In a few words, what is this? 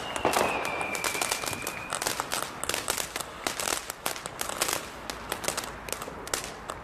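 fireworks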